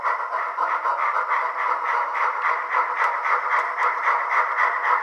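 Simulated steam-locomotive chuffing from the Soundtraxx Tsunami2 sound decoder of an HO scale brass steam locomotive, played through its small onboard speaker as the model runs. The chuffs come in a quick, even rhythm, thin and without any bass.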